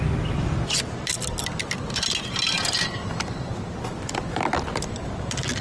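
Chopsticks clicking and scraping against a takeaway bento bowl: a scatter of light clicks and clinks, busiest about two and a half and four and a half seconds in.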